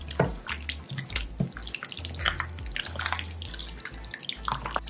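Wet squelching of gloved hands kneading chicken pieces through a thick yogurt marinade in a glass bowl, a run of irregular squishes.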